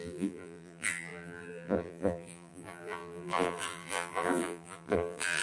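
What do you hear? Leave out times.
A steel spoon stirring semolina kesari in a stainless steel pan.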